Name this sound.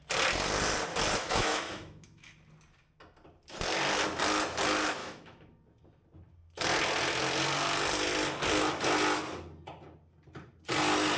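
impact driver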